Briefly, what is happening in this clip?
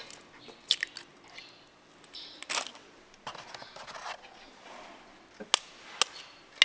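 Food preparation at a gimbap counter: irregular sharp clicks and knocks of utensils and containers being handled, with a few short rustles.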